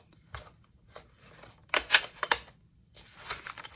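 Hand handling of paper and a scoring tool: a bone folder scratching along a scoring board's groove in short strokes, with three sharp clicks about two seconds in.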